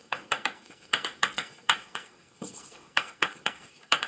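Chalk on a blackboard as words are written: a quick, irregular series of short taps and scratches.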